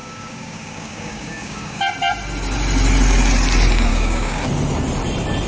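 A bus approaching and passing close by, its engine rumbling loudly as it goes past, after two short horn toots about one and a half seconds in.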